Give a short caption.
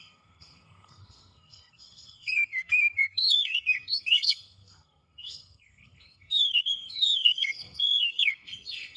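Oriental magpie-robin singing.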